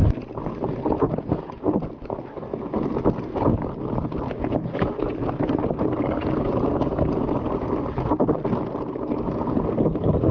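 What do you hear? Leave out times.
Mountain bike rolling down a rocky dirt trail: tyres crunching over stones and dirt with many small clicks and rattles from the bike.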